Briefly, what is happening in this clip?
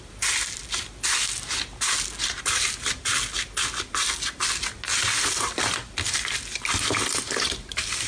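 Hands poking, pressing and kneading crunchy slime.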